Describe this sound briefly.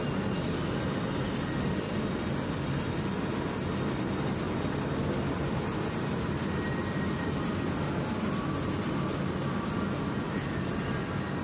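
Colouring in on paper: a drawing tool scratching and rubbing back and forth in steady strokes, over a steady low hum.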